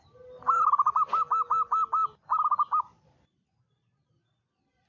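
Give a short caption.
Zebra dove (perkutut) cooing.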